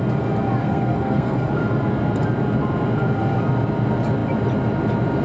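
Steady airliner cabin noise in flight: the engines and rushing airflow heard from inside the passenger cabin as an even, low-heavy rumble.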